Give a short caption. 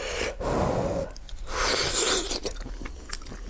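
Close-miked eating of braised pig's trotter: chewing and mouth smacks in a dense run of small clicks, with the sticky meat being pulled apart by gloved hands and a few louder swishes.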